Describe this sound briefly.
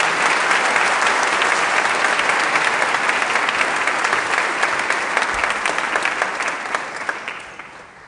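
Audience applauding, many hands clapping steadily.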